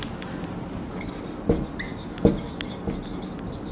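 Marker pen writing on a whiteboard: faint scratching strokes, with two sharper taps of the pen against the board near the middle.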